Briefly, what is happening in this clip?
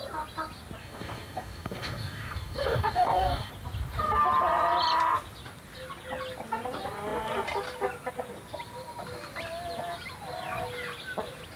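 Mother hen clucking among her brood of chicks, with the chicks peeping.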